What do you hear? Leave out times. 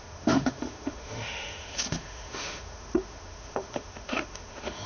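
Scattered light clicks and knocks as a thin piece of natural stone veneer, buttered with construction adhesive, is handled and pressed into place against a wall. A steady high drone runs underneath.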